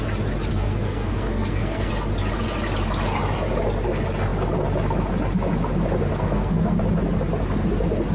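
Thick liquid gelato mix pouring from a stainless-steel jug into the barrel of a gelato batch freezer, over a steady low machine hum.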